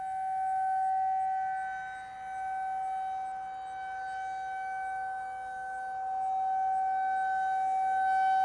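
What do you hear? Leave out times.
Federal Signal 2001-SRNB rotating siren sounding a steady single-tone alert.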